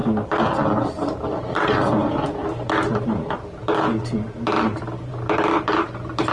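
Hard candy-coated M&M's clicking on a hard tabletop as they are slid out and counted one at a time, about nine sharp taps at uneven intervals.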